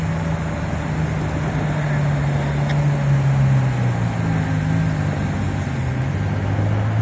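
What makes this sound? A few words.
train horn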